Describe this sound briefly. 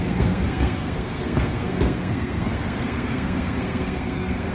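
Electric locomotive pulling a passenger train out of the station: a steady rumble with bursts of wheel clicks as the train rolls over rail joints and points, slowly fading.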